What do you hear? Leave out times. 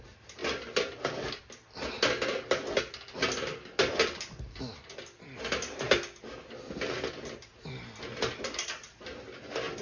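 French horn rotary valve levers pressed and released by hand, giving a run of irregular clicks and clacks from the valve mechanism.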